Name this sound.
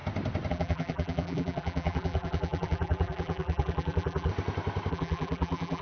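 ATV engine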